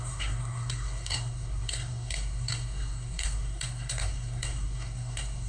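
Light, irregular clicking of computer controls being used to scroll a page, about three clicks a second, over a low steady hum.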